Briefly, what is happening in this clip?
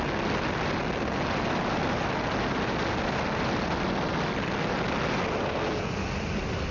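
Onboard a BMW S1000RR inline-four sport bike at high speed: heavy wind rush over the engine note.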